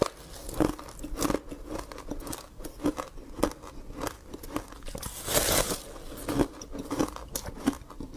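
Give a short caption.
Close-miked biting and chewing of powdery, frost-coated refrozen ice: a steady run of crisp crunches.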